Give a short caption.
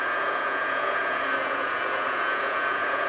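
Klaz stand mixer's motor running steadily with a whine as it beats pumpkin cake batter, mixing in flour.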